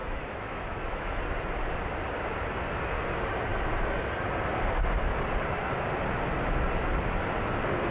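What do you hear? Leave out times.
F-35B Lightning II in vertical-landing mode, its F135 engine and shaft-driven lift fan giving loud, steady jet noise with a faint whine as it hovers and descends over the runway.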